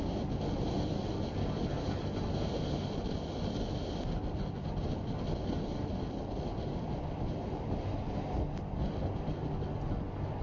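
Steady, heavy wind rumble on a bicycle-mounted camera's microphone, mixed with road noise from the bike rolling at speed.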